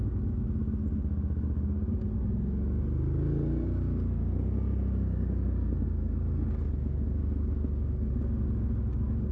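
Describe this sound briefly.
ATV engine running with a steady low drone.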